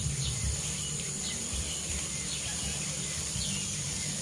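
Rural outdoor ambience: insects droning steadily in a high whine, with a bird chirping briefly every so often over a low rumble.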